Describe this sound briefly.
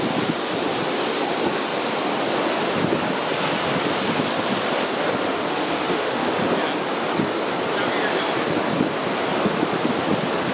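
Ocean surf: a steady wash of breaking waves and rolling whitewater.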